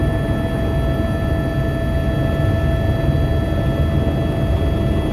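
Helicopter turbine and rotor running steadily, heard from inside the cabin as it moves low over the tarmac: a dense low rumble with a steady whine on top.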